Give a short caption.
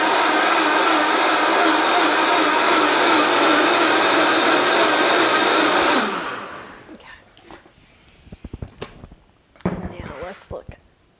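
Vitamix blender blending oats for oat milk.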